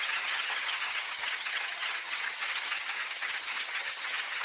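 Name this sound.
audience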